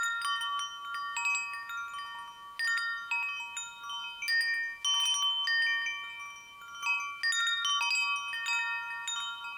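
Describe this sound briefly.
Chimes ringing: a fixed set of high metal tones struck in irregular clusters, each note ringing on and fading.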